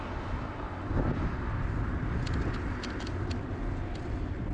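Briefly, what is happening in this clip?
Wind buffeting a bike-mounted camera's microphone, with tyre and road noise from a bicycle riding a highway shoulder.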